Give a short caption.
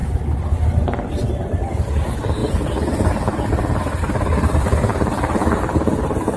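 Steady low rumble of engine noise, with indistinct voices mixed in.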